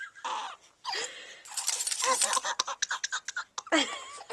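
A three-month-old baby giggling and laughing in short, breathy bursts.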